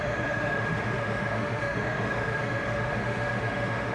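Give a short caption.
Supermax YC-2VAS vertical milling machine running under power: a steady mechanical hum with a high, even whine that shifts slightly in pitch a few times.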